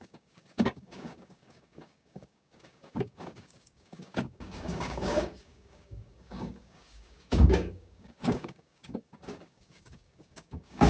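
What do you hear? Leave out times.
Clothes being handled at a washing machine: fabric rustling and rubbing as garments are pulled from a hamper and shaken out, with irregular soft thumps and knocks.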